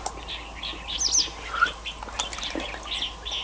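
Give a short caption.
Small birds chirping faintly and repeatedly, many short calls scattered throughout.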